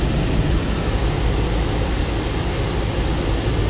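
Steady low rumble of a people-mover tram car running along its guideway, heard from inside the car.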